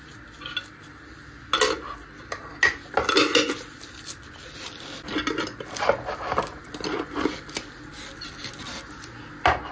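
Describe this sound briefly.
Glass jars packed with red cabbage being handled and capped: irregular sharp clinks and knocks of glass, and metal twist-off lids being screwed on, with rubbing and scraping in between.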